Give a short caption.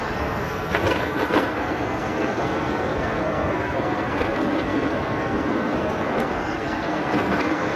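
Steady rolling rumble of a Segway Ninebot Max G2 electric kick scooter riding along the trail, its tyres on the path mixed with wind on the microphone.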